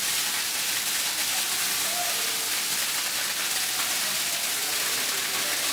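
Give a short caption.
A steady, loud rushing hiss that holds an even level throughout, with no knocks or calls standing out from it.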